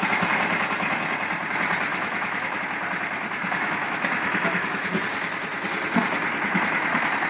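Concrete mixer running: its small stationary diesel engine runs steadily with a rapid even clatter, driving the rotating drum, with a few light knocks.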